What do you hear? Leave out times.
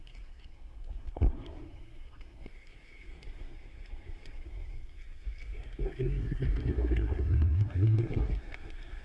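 Underwater sound through a diving camera.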